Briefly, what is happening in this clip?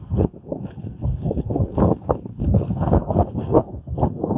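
Wind buffeting the microphone, a rough, uneven rumble that rises and falls in gusts.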